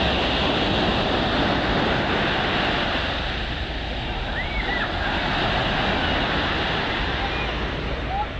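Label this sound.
surf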